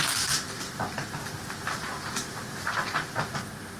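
A deck of cards being shuffled by hand: a quick flurry of card flicks in the first half-second, then light scattered card sounds.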